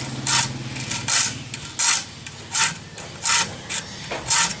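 Hand file stroking across the teeth of a handsaw clamped in a vise, six short even strokes about three quarters of a second apart, sharpening the dull saw.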